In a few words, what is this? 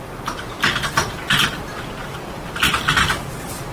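keyboard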